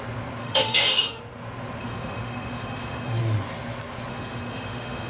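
A metal ladle clinks sharply against a cooking pot about a second in, over a steady low hum, with a short dull knock around three and a half seconds.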